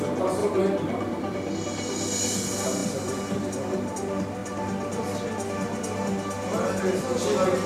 Český Krumlov, Tschechische Republik, Mario Bar, Linecká 64, 38101 Český Krumlov